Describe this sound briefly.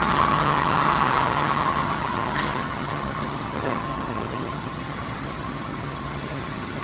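City street traffic with one road vehicle passing close by.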